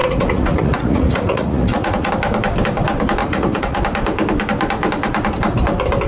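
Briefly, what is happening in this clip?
Metal spatulas chopping and mixing an ice cream base on a frozen cold plate for rolled ice cream: rapid, even clacking of metal on metal.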